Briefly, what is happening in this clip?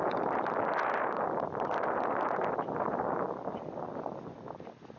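A gust of wind on the microphone.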